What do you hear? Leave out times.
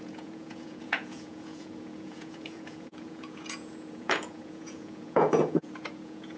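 Metal rifle fittings and hand tools clinking and clicking as they are handled and set down on a wooden workbench.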